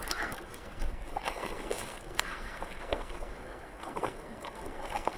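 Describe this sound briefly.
Water splashing irregularly as a hooked bluefish thrashes at the surface in shallow surf, over the wash of small waves.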